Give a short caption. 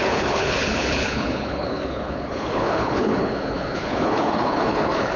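Linear transfer machine running its cycle, its overhead gantry loaders moving.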